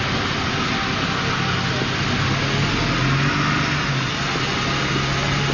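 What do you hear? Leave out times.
Small steam locomotive standing at a platform, hissing steadily as it is readied to depart, with a faint low hum beneath the hiss.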